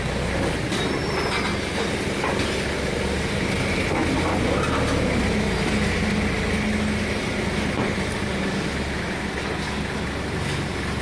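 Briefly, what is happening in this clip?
Forklift engine running steadily, with several sharp knocks and clunks.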